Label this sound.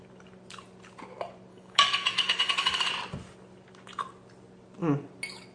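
fork and jar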